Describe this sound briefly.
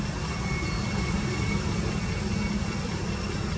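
Steady low rumbling noise with no clear beat, with a few faint high chirps over it.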